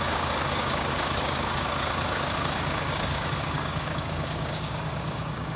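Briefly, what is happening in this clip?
Volvo FH500 truck's 13-litre six-cylinder diesel idling steadily.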